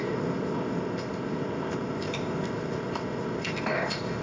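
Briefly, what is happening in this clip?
A utensil scrapes and taps margarine out of a small dish into a stainless steel mixing bowl.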